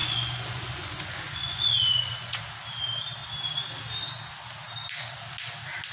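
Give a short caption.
Sharp plastic clicks and snaps, a dozen or so at irregular intervals, as a smartphone's back cover is worked off by hand and its clips snap loose, over a low steady hum.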